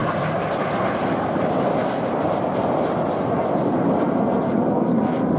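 Jet engines of the Red Arrows' BAE Hawk T1 aircraft, a steady rumble with no breaks or sharp events.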